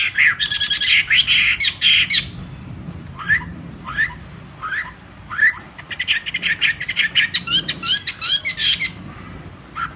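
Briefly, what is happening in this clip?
Caged Chinese hwamei, a three-moult fighting bird, singing in long, varied runs of quick rising and falling notes.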